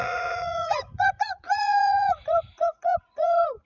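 Rooster crowing: a long held crow that ends about a second in, followed by a run of short notes broken by two more long held notes, the last falling away near the end.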